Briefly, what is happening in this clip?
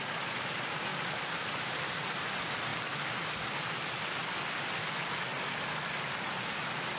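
Shallow floodwater rushing over a road surface and its edge in a steady, unbroken stream.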